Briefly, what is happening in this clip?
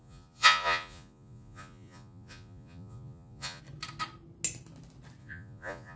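Metal hand tools clinking and clattering against the open crankcase of a Predator 212 engine.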